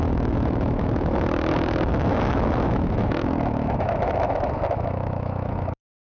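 Yamaha XTZ 125 trail motorcycle's single-cylinder four-stroke engine running under way, its note shifting with the throttle, with heavy wind noise on the helmet-camera microphone. The sound cuts off abruptly about six seconds in.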